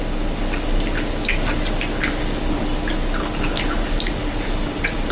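Scattered faint clicks and small taps over a steady low hum.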